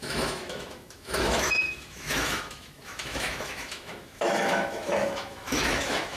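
Irregular metal clanks and scraping creaks as a transmission and transfer case hanging from a hoist chain is shifted over the truck frame, in several separate bursts with a brief high squeak about one and a half seconds in.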